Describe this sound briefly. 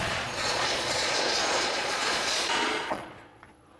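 Hammer tapping a lower control arm to seat it and line up its bolt holes: a quick run of sharp metal strikes.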